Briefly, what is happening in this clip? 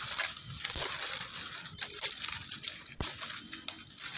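Dry wood, twigs and leaves being handled and broken up while a campfire is being laid, rustling and crunching in two spells.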